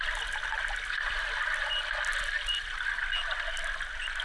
Palūšė, Lithuania, study of inaudible
two hydrophones underwater and electromagnetic antenna Priezor in the air